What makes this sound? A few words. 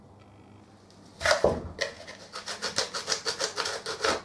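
scraping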